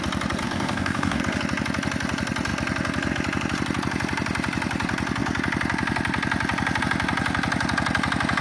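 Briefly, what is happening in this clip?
Single-cylinder diesel engine of a two-wheel walking tractor running steadily under load as it pulls cage wheels through a flooded rice paddy.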